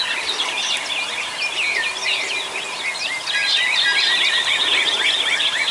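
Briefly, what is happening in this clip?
Wild turkey gobbler gobbling, with other birds calling and trilling throughout.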